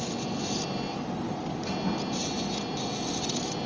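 Electrosurgical unit activated in two spells, the first ending about half a second in and the second running from just past halfway to near the end: a high, steady buzzing tone with a faint hiss, as the electrosurgical pen dissects the tissue.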